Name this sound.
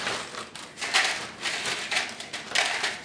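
chip bag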